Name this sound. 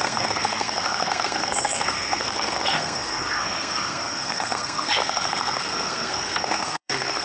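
insects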